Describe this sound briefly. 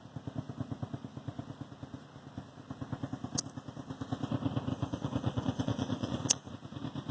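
Diesel engines of approaching Union Pacific freight locomotives: a rapid low throbbing that grows steadily louder. A few sharp clicks cut in over it.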